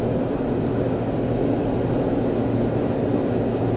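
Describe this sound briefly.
Steady engine hum and road noise of a car cruising at freeway speed, heard from inside the cabin.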